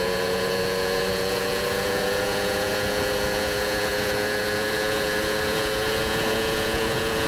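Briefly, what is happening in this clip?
Small motorbike engine running at high revs during a ride.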